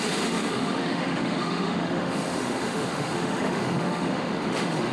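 São Paulo Metro train at the platform as its doors close: a steady multi-pitched tone, which fits the door-closing warning, sounds for about two seconds at the start over continuous train and station noise. A sharp knock comes near the end.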